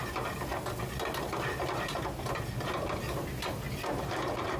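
Metal ladle scraping and knocking against a stainless-steel frying pan as a masala is stirred and fried over a gas flame, in quick irregular clatters over a steady sizzle.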